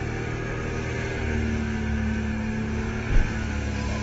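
A boat's motor running steadily, with a single sharp knock about three and a half seconds in.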